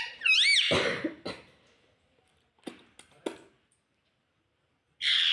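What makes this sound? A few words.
parakeet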